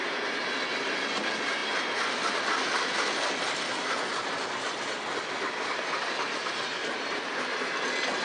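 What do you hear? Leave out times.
Freight train cars, centerbeam lumber flatcars and boxcars, rolling past close by: steel wheels running on the rails in a steady din.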